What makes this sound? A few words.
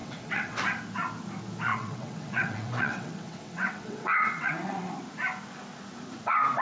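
dog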